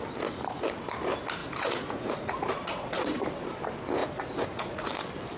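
Mouth chewing raw yellow bell pepper (capsicum): an irregular run of short, crisp crunches, about three a second.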